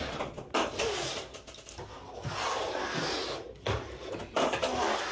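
Upturned bowls being slid and shuffled across a wooden tabletop: a steady scraping rub with four sharp knocks as bowls are set down or bump the table.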